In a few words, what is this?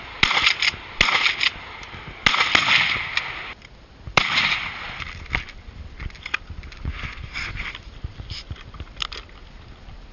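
gunshot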